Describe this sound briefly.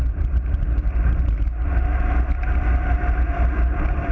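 Wind buffeting a bike-mounted GoPro on a fast road-bike descent: a loud, steady, low rumble, with a wavering hum above it.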